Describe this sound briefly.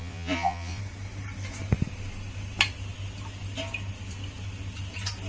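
Metal spoon clinking against a metal pot, several separate taps, some with a brief ring, as spoonfuls of cooking oil are added. A steady low hum runs underneath.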